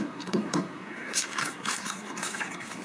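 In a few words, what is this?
handling noise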